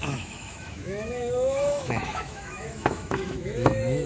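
Clay roof tiles knocking together as they are fitted back into place, with a few sharp clacks near the end. A person's drawn-out voice is heard in the middle.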